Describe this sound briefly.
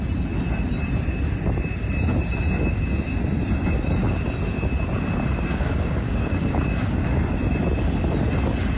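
Union Pacific freight train of boxcars rolling past: a steady rumble of steel wheels on rail with repeated clacking and thin, high wheel squeals that come and go.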